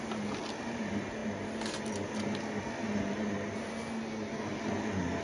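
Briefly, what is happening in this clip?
Upright vacuum cleaner running steadily over carpet.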